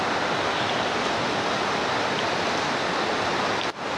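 Steady rushing of flowing water, an even roar with no rhythm, dipping briefly just before the end.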